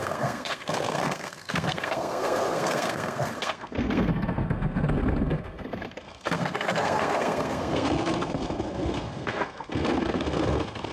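Skateboard wheels rolling over rough concrete, with sharp clacks as the board's tail pops and the deck lands, three loud ones a few seconds apart. A deeper rumble from the wheels comes in the middle.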